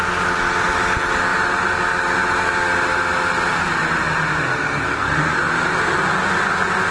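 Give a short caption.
Small hovercraft's engine and fan running loudly in a constant drone, heard from on board. The engine pitch rises and falls a few times as the throttle is changed.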